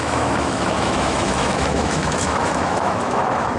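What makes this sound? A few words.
car engine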